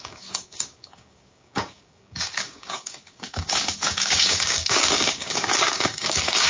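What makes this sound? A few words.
card pack wrapper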